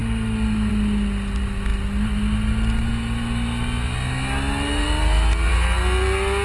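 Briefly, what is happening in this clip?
Motorcycle engine running under way, its pitch climbing and falling as the bike speeds up and slows down, over a steady low wind rumble.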